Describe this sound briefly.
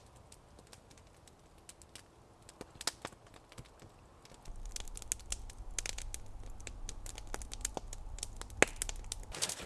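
Campfire crackling with sparse pops.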